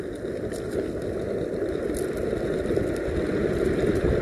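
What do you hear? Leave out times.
Meepo Mini 2 electric skateboard on Cloud Wheels rolling along a trail: a steady rumble of the wheels over concrete and packed dirt.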